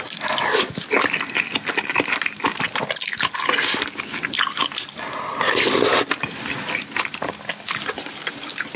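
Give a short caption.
Close-miked eating sounds: crunching and chewing of rice wrapped in crisp roasted seaweed, with wet mouth sounds and sharp clicks of chopsticks and spoon against the dishes.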